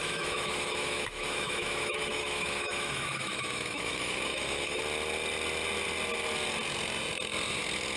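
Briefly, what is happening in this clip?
Riding lawn mower engine in a derby, heard from on board, running hard with its pitch rising and falling over and over as the throttle is worked.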